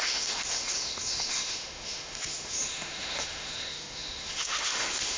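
Footsteps crunching through dry leaf litter and twigs on a forest floor, irregular sharp crackles with a cluster near the end. A faint high bird call warbles in the middle.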